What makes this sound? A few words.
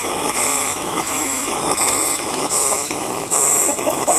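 chicken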